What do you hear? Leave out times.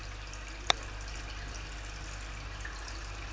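Aquarium airstone bubbling steadily, with a low hum underneath.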